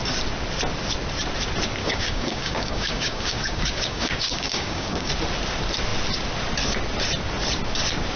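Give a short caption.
Paintbrush being worked over a spalted beech mug.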